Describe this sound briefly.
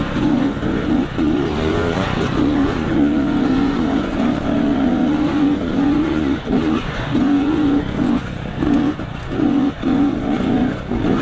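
KTM 250 XC TPI two-stroke single-cylinder dirt bike engine under way, its pitch rising and falling over and over as the throttle is opened and closed.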